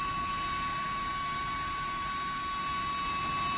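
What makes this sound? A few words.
blower fan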